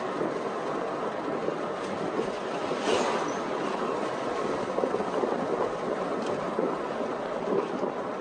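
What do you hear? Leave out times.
Steady road and tyre noise heard inside the cabin of a moving car, with a few light clicks.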